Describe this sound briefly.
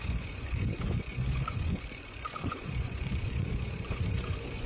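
Wind buffeting the microphone of a moving ride, an uneven low rumble, with a faint steady high whine and a few light chirps over it.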